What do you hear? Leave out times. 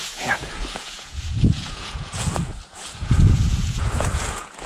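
Footsteps and the swish of dry prairie grass brushing against legs as a person walks through a field, irregular throughout.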